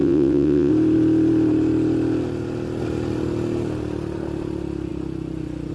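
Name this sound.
motorcycle engine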